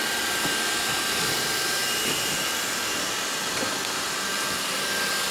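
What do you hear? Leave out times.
Robot vacuum cleaner running across a parquet floor: a steady whirring hiss with a thin high whine and a few faint clicks.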